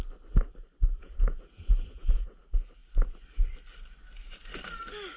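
Footsteps on a wooden deck at walking pace, about two steps a second, while large sheets of corrugated cardboard are carried. The steps stop about four seconds in, and the cardboard rubs and scrapes as it is worked through a doorway.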